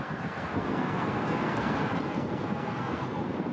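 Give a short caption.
A Boeing 777-300's jet engines at taxi power, heard from a distance as a steady rumble.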